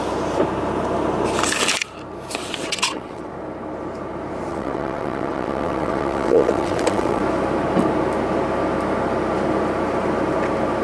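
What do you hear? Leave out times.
Steady hum of a car heard from inside the cabin, the engine running as it creeps along, with a few small knocks and clicks.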